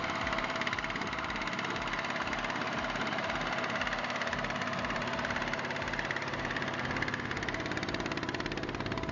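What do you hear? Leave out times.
Single-cylinder diesel engine of a two-wheel power tiller running hard with a fast, steady thump, under load as its mud-caked wheels churn through deep mud pulling a loaded trailer.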